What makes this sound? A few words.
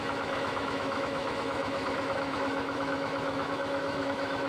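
engine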